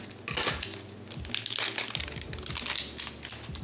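Scissors cutting open a crinkly plastic package, with a run of irregular sharp crunches and crackles of plastic.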